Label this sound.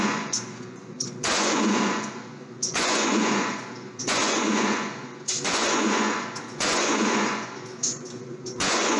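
gun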